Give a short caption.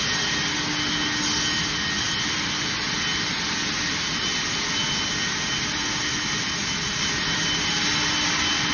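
Steady industrial noise of a running induction heating line for stainless steel bars: a constant hiss with several high, steady whines over it and a low hum that comes and goes.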